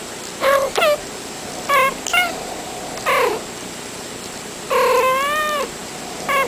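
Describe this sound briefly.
Two domestic cats trading short meows and chirping trills back and forth, one call after another with brief pauses between. Many of the calls rise and fall in pitch.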